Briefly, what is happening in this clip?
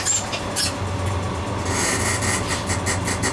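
Comeng A-class tram running, with a steady low hum.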